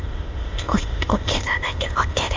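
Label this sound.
whisper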